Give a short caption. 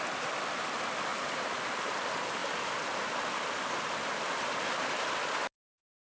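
Water rushing and splashing as a shallow river pours over bare rock into a pothole, a loud steady noise.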